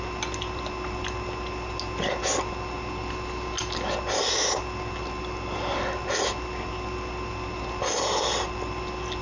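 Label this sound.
slurping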